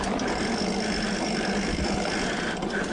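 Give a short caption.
2020 Specialized Fuse 27.5+ mountain bike ridden along a dirt trail: tyres rolling and the chain and drivetrain rattling steadily.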